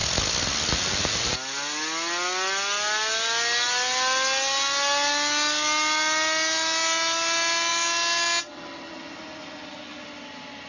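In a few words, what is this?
fidget spinner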